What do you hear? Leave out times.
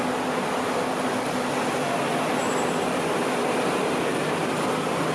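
Steady, dense road traffic noise from a busy street carrying double-decker trams, buses and cars.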